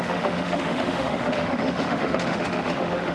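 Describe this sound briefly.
Sumitomo SH210 crawler excavator's diesel engine running steadily under load, with the steel tracks clanking and rattling as the machine travels over dirt.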